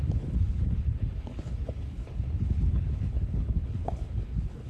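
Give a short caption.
Outdoor field sound dominated by wind rumbling and buffeting on the microphone, with faint voices and a few short sharp knocks.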